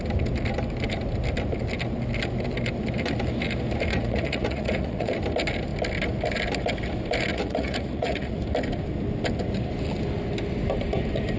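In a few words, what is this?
screwdriver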